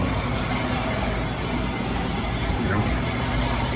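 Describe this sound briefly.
Steady low hum of a running room appliance.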